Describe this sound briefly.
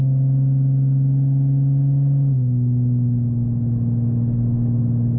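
Nissan 370Z's 3.7-litre VQ V6 through a Greddy single RS exhaust with Motordyne art pipes, heard from inside the cabin while driving.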